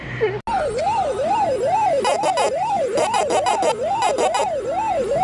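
Emergency vehicle siren on a fast yelp, its pitch sweeping up and down about twice a second. It starts abruptly just under half a second in.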